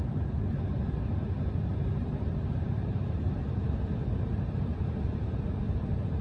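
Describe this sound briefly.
Jet airliner cabin noise on final approach, heard from a window seat beside the engine: a steady engine and airflow roar.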